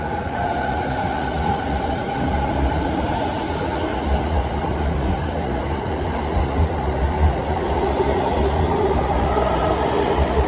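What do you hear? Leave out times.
JR East E217 series electric train pulling away: the motor and inverter whine climbs in pitch as it gathers speed, over a rumble of wheels on rails that grows louder as the cars run past.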